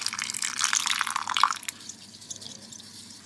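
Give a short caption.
Kitchen sounds of matcha being made: liquid poured and running, a bamboo whisk brushing matcha briskly in a ceramic bowl, and scattered clicks and taps of utensils.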